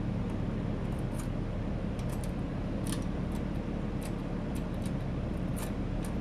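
Scattered light metallic clicks and clinks of hand tools and engine-mount hardware being handled, over a steady low hum.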